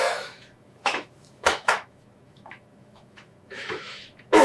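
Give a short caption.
A man sobbing during a hug.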